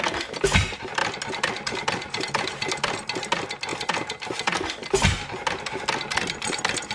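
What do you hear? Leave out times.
1920s 2-horsepower Headless Witte hit-and-miss engine running.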